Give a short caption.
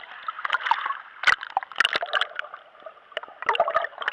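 Seawater splashing and gurgling around a GoPro in its waterproof case as a swimmer takes it into the sea.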